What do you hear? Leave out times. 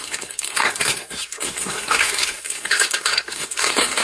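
Clear plastic wrapping crinkling and rustling in irregular crackles as it is pulled off a rolled diamond-painting canvas.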